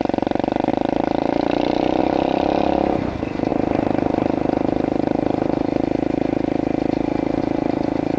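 SSR 125cc pit bike's single-cylinder engine running while under way. The note dips briefly just after the start, then drops in level and changes pitch about three seconds in.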